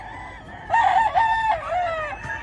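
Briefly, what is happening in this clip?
Many gamefowl roosters crowing and clucking over one another. The sound breaks off abruptly and starts again several times.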